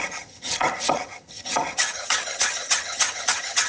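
Chef's knife cutting on a wooden cutting board: a few separate strokes slicing a lemon into thin rounds, then quick steady chopping of green onions at about four strokes a second.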